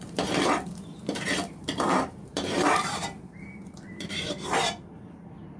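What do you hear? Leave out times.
Scrambled egg (egg bhurji) sizzling in an aluminium kadhai while a metal spatula scrapes it out into a steel plate in repeated strokes against the pan.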